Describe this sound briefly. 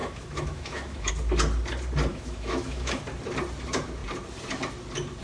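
Screwdriver turning the two fixing screws that hold a rim cylinder lock to the door: a run of small irregular clicks.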